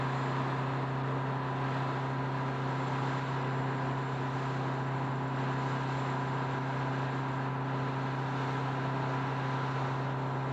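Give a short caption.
Steady mechanical drone of airport ground support equipment running: a strong low hum with a steady higher whine over it.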